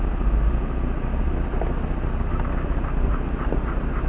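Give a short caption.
Jeep Wrangler's engine running low and steady as it crawls at walking pace over a dirt and rock trail, heard from inside the cab.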